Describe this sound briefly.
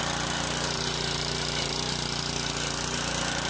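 Honda power tiller's four-stroke engine running steadily under load as its rotary tines dig through the soil.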